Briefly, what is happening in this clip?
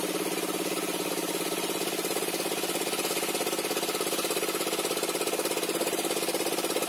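Homemade table saw's circular blade ripping an old mahogany log lengthwise, a loud, steady machine drone with the hiss of the cut.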